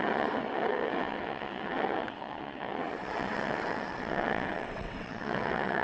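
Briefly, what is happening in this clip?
Snowboard sliding and scraping over hard-packed snow, with wind rushing past the camera.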